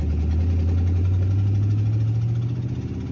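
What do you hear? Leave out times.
The engine and exhaust of an old Dodge police car, heard from inside the cabin as it accelerates under an automatic transmission.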